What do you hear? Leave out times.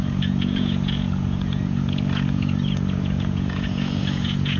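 Hands digging and squelching through wet mud, with scattered short clicks and knocks.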